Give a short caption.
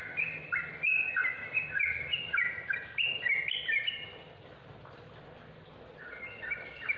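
Yellow-vented bulbul singing: rapid, bubbly warbling phrases in two long runs.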